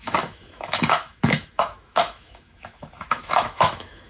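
Plastic makeup compacts and cases clacking against one another as a hand rummages through a packed makeup bag: a string of irregular sharp clicks, loudest near the end.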